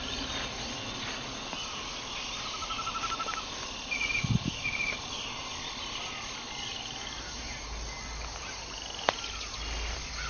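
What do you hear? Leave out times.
Tropical forest ambience: a steady hiss of insects with short repeated bird chirps and small trills, and a low rumble on the microphone at times.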